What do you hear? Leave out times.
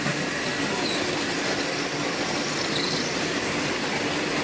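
Automated padlock production-line machinery running with a steady, dense mechanical noise that holds at an even level throughout.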